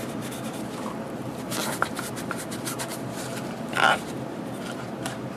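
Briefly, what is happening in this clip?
Cloth rag rubbing over the metal lower receiver of an AR-type rifle, wiping it down with Ballistol: a series of short rasping strokes with light handling clicks.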